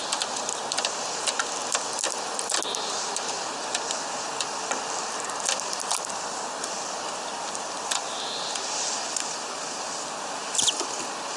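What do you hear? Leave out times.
European greenfinch cracking sunflower seeds and pecking at husks on a feeder tray: faint, irregular sharp clicks and ticks, sometimes several close together, over a steady hiss.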